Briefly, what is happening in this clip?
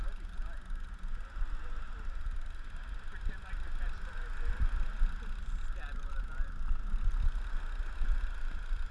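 Gusty wind buffeting the action camera's microphone, with small waves washing up on the sand.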